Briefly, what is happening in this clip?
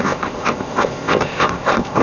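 Brass quick-release hose coupler being threaded by hand onto the gray-tank flush inlet.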